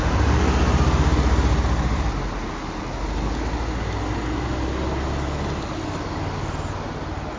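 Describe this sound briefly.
Road traffic on a city street, with engines rumbling throughout.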